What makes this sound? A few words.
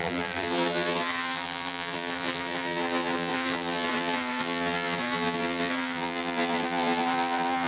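ice auger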